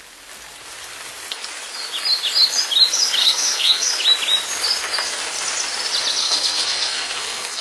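Birds singing over a steady outdoor hiss that fades in: a run of quick, high, falling chirps, then a fast trill near the end.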